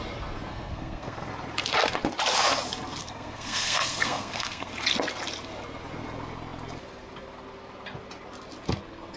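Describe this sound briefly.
Car tyre rolling over and crushing small objects on asphalt: clusters of sharp cracks and crunches.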